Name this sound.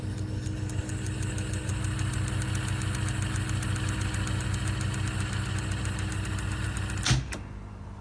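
cassette deck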